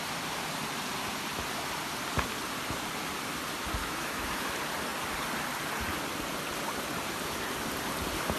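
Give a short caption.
Shallow mountain stream running over rock slabs, a steady rush of water.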